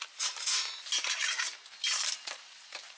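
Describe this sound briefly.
Metal tent poles clinking and knocking as they are handled and slotted together.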